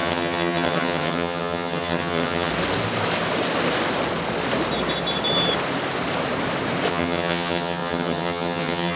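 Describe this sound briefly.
Powerboats running through choppy inlet water: rushing wash and breaking waves over a steady engine drone, with wind buffeting the microphone.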